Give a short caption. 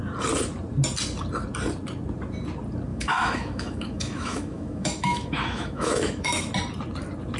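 Close-up eating sounds: chewing, with scattered clicks of a metal utensil against a stainless steel pot.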